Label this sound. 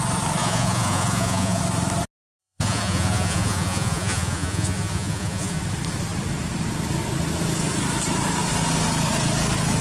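background rumble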